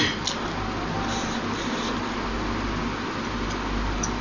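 Steady background rumble and hiss, like machinery or traffic running nearby. There is a short breathy sound and a single click just at the start.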